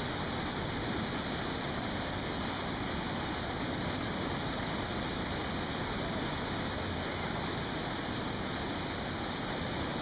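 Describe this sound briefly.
Whitewater rapids rushing down a concrete-lined artificial whitewater channel: a steady, unbroken noise of churning water.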